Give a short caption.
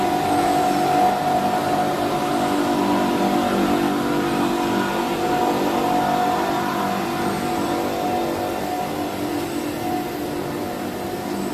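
Machinery of a steel-wire-reinforced PE pipe production line running.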